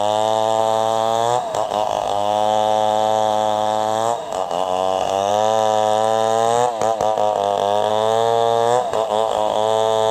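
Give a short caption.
Home-assembled two-stroke chainsaw at full throttle ripping lengthwise through a squared timber.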